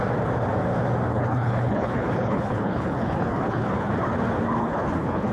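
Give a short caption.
Steady road traffic noise with a low, even hum.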